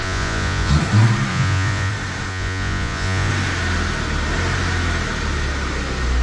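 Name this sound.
car engine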